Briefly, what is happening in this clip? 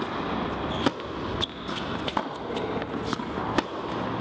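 Tennis balls being bounced and struck on an indoor court, sharp repeated pops and bounces, with short high sneaker squeaks here and there, over steady background noise.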